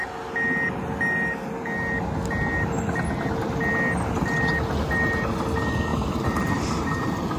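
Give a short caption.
Komatsu D51PXi crawler dozer's diesel engine running steadily.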